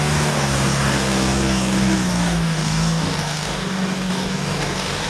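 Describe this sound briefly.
UAZ-469 engine working hard in low gear through deep mud, its pitch dropping and rising with the throttle.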